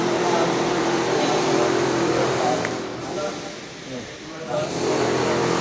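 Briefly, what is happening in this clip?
Industrial machinery running with a steady hum of several held tones.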